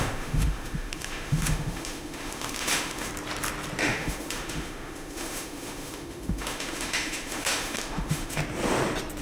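Paper rustling and scattered light clicks and knocks as letters are handled, over a steady low hum.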